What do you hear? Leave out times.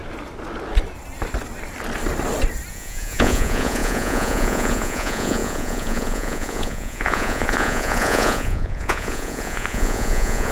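Steel hardtail mountain bike rolling fast down a packed-dirt jump trail: a steady rush of tyre noise on dirt, with a few sharp knocks and rattles from the bike over bumps.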